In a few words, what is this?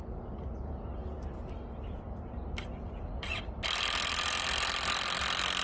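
drill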